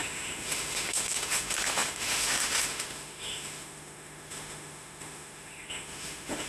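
Leaves and twigs rustling and crackling, with a busy run of sharp crackles in the first half, then settling to quieter rustling.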